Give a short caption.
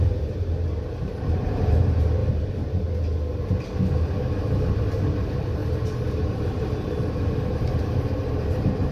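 Interior of a moving Mercedes-Benz Citaro bus with a ZF Ecomat automatic gearbox: the diesel engine and drivetrain running with a steady low rumble of road and body noise, the engine note rising and falling a little.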